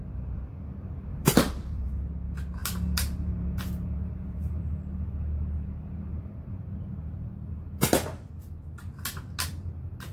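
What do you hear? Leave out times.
Daisy 188 spring-piston BB pistol firing.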